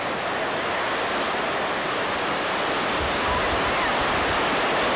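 Steady rushing of floodwater across a road. A car ploughs through the water close by, throwing up spray, and the noise grows a little louder about three and a half seconds in.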